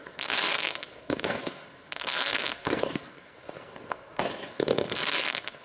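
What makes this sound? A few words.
fireworks cake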